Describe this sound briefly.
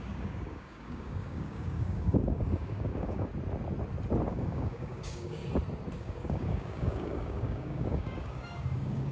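Road traffic passing with a loud, steady engine drone. A New Flyer XD40 Xcelsior diesel transit bus pulls up.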